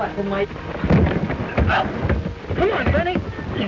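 A scuffle among several people: heavy thumps and knocks about a second in, near two seconds and just after three seconds, mixed with shouts and grunts, over the hiss of an old film soundtrack.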